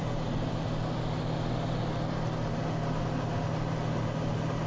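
Apple hand pies deep-frying in hot oil in a cast-iron skillet: steady sizzling and bubbling over a constant low hum.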